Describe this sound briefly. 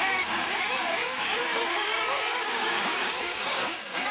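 A pack of 1/8-scale nitro RC buggies racing, their small glow-fuel two-stroke engines making many high whines that rise and fall over one another as the cars accelerate and brake through the corners.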